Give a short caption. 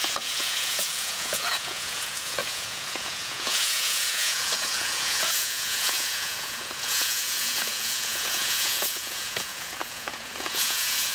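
Beef and bell peppers stir-frying in a steel wok: a steady sizzle, with a metal ladle scraping and now and then clacking against the pan as it is stirred.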